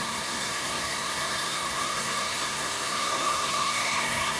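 Electric pasta machine's motor running with a steady whir as its rollers turn, with a sheet of egg dough being fed between them near the end.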